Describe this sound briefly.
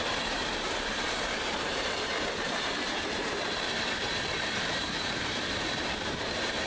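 Freight cars of a long CSX mixed freight train rolling past close by: a steady rumble and rattle of steel wheels on rail, with faint high ringing tones over it.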